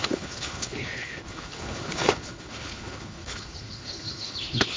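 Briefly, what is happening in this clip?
Dry leaves and twigs crackling and snapping under a dog's paws as it steps and shifts about, with a few sharper snaps standing out.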